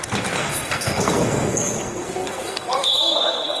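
Futsal play in a sports hall: the ball being kicked and bouncing, shoes squeaking on the court and players shouting. Near the end comes one steady referee's whistle blast of about a second, as a player goes down.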